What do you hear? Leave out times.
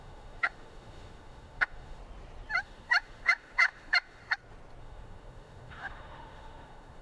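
Turkey yelping.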